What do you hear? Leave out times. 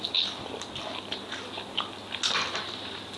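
Close mouth sounds of eating spicy instant noodles: quiet chewing and slurping, with scattered short clicks.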